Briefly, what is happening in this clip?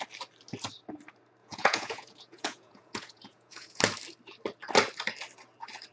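Cellophane wrap on a cardboard trading-card hobby box crinkling and tearing as it is pulled off and the box opened.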